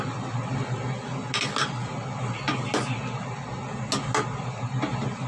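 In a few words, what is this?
spoon and pot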